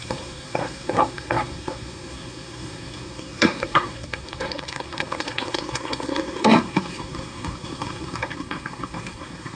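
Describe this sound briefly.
Thick tomato and onion sauce simmering in a stainless steel wok, its bubbles bursting in irregular wet pops and spatters.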